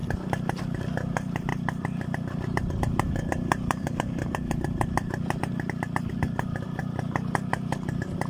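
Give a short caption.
Two-stroke single-cylinder Yamaha RX motorcycle engine running at low speed over a rocky dirt track, with a steady run of sharp clicks and rattles all through.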